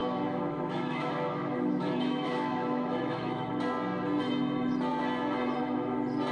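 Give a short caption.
Four swinging church bells, tuned G, E, D and B, ringing together in full peal, their strokes overlapping without a break. The deep ringing of the two largest bells (D and B) carries under the quicker strokes of the two smaller ones.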